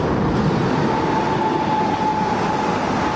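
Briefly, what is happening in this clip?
Low-floor city tram passing close by on street track: a steady rolling rumble of steel wheels on rail, with a few faint whining tones.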